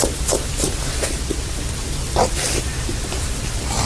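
Hand leather edger shaving the edge of a leather knife sheath: a run of short, faint scraping strokes in the first second and a half, then one longer stroke about two and a half seconds in.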